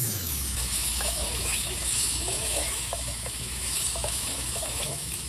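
Fish curry sizzling in a miniature clay pot over a small wood fire, with scattered light clicks and scrapes of a wooden spatula stirring it. A short swooping tone rises and falls at the very start.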